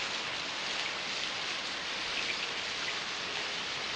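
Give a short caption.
Heavy rain falling in a steady, dense hiss.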